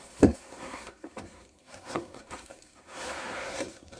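Groceries being handled: a solid thump as an item is set down about half a second in, a light click around two seconds, then about a second of packaging rustling near the end.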